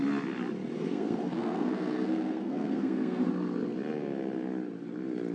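Racing motorcycle engines revving, several at once, their pitch rising and falling as the riders open and close the throttle.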